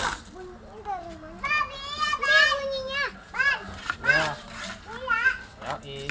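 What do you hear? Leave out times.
Children chattering in high voices around a street drinks cart.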